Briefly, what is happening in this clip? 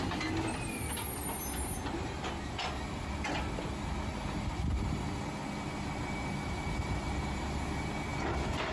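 Loadmaster rear-loader garbage truck's diesel engine running as it pulls up and idles, with scattered knocks and clunks as a wheeled trash cart is rolled to the back and hooked onto the tipper.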